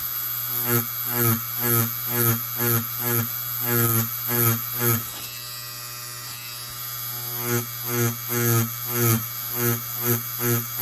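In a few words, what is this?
tattoo machine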